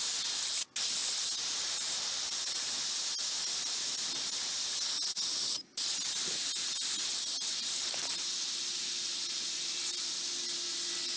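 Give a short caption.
Air hissing steadily out of four 37x12.5R17 off-road tires at once through a DIY four-tire deflation manifold as they are aired down.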